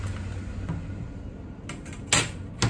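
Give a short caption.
Handling sounds as a metal ruler is laid against a telescopic fishing rod on a wooden desk.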